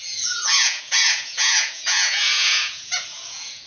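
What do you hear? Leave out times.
Burrowing parrots (Patagonian conures) screaming.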